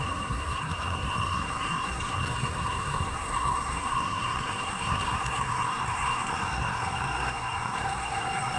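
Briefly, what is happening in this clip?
HO-scale model freight train, led by Milwaukee Road SD40-2 locomotive models, running steadily past: a continuous rumble of wheels on the track with a steady whine from the running gear.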